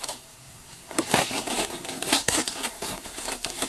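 A blade slitting packing tape and cardboard on a shipping box, with short, irregular scratching and crinkling strokes starting about a second in.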